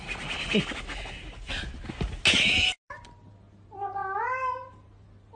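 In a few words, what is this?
cat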